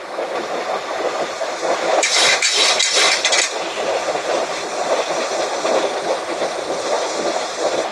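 Steady rush of air and equipment noise on the flight deck of a Boeing 737 MAX in flight. About two seconds in there is a quick run of sharp clicks lasting about a second and a half.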